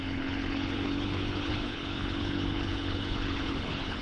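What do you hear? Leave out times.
Off-road motorcycle engine heard from the bike itself, revving up and down several times early on.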